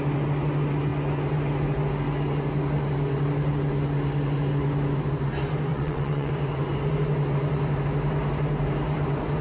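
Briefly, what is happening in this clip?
Circle Line metro train running, heard inside the carriage: a steady low hum and rumble with a higher tone that fades in and out.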